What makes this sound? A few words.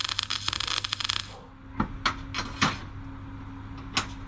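welder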